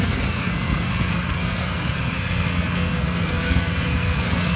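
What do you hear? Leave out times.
New Holland 8160 tractor's diesel engine running steadily as it pulls a Krone Comprima round baler baling silage.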